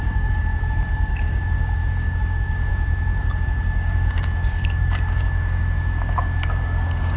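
A loud, steady low droning hum with a thin, steady high-pitched whine over it. Faint scattered clicks run through it, fitting a man chewing a sandwich.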